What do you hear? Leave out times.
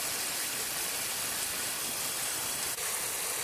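Horizontal band sawmill cutting a slab from a large hardwood log.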